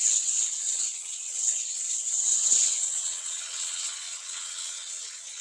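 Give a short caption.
Marinated lake-fish steaks sizzling as they are laid one by one into hot oil in a large iron kadai, deep-frying.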